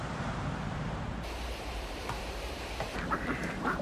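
Ducks quacking on open water: a run of short calls starts about two seconds in, over a steady background hiss.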